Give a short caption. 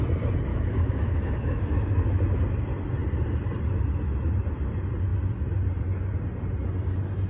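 Double-stack intermodal container train rolling past close by: a steady low rumble of well cars on the rails.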